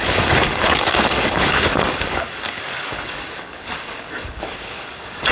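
Rustling and crinkling of a waterproof Gore-Tex jacket being handled, loudest about a second in and dying away after about two seconds, with a short rustle just before the end.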